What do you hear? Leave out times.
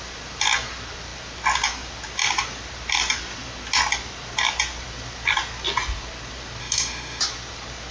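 Sharp clicks at a computer's mouse and keyboard, irregular and sparse, coming singly or in small clusters with short pauses between.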